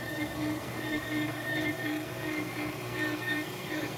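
Manual lathe running in low gear at about 82 RPM while a carbide-insert parting blade cuts into a 4-inch bar of 17-4 H900 stainless steel. It makes a steady mechanical whine with a high steady tone over a low hum that pulses about three times a second.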